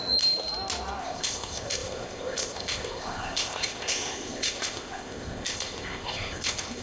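Repeated sharp cracks of handlers lashing a pair of bullocks as they haul a heavy stone block, about a dozen cracks at irregular intervals of half a second to a second.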